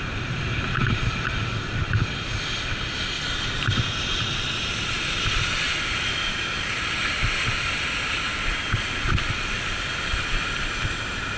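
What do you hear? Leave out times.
Bicycle rolling along a city street: steady tyre and wind noise.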